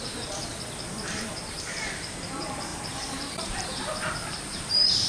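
Outdoor woodland ambience: an insect keeps up a steady high pulsing at about four pulses a second. Near the end a bird gives a short rising call, the loudest sound here.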